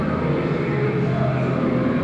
Oberkassel, Düsseldorf, Deutschland - Düsseldorf, Stoschek Collection, First Floor
Inside the Stoschek Collection on the first floor during the exhibition number six - flaming creatures. The sound of an media installation by John Bock in the wide fabric hall ambience.
This recording is part of the exhibition project - sonic states
soundmap nrw - social ambiences, sonic states and topographic field recordings